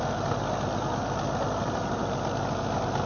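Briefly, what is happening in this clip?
M47 Patton tank's 12-cylinder engine, of more than 800 horsepower, running loud and steady at an even speed.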